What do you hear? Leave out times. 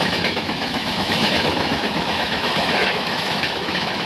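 Express train of LHB coaches, hauled by an electric locomotive, passing at high speed.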